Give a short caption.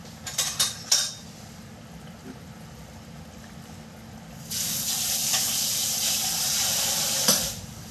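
Chili garlic oil bubbling in a steel pot, with scattered clinks and knocks against the pot.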